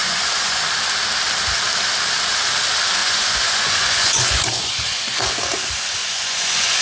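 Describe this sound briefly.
Potato pieces sizzling steadily as they fry in oil and spices in a kadai.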